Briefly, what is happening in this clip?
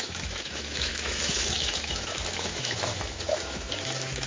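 Potatoes frying in hot vegetable oil in a kazan: a steady sizzle with many small pops.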